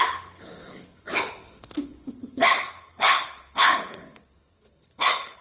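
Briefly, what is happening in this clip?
A dog barking in short, sharp barks, about a dozen of them at uneven intervals.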